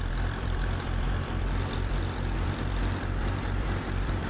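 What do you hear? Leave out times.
Miniature DIY wheat thresher running steadily while threshing wheat, its drum driven through a driveshaft by the mini tractor's small motor: an even mechanical hum with a fast low pulsing.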